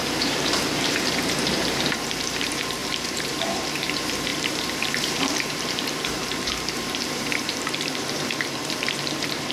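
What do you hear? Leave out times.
Breaded lobster bites deep-frying in bubbling hot oil: a steady sizzle with many small crackling pops throughout.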